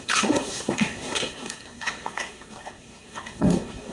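A ridgeback-cross dog making short, excited sounds in play, in quick bursts, with a loud thump about three and a half seconds in.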